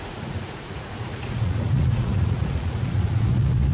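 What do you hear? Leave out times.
Steady rain hiss with rolling thunder.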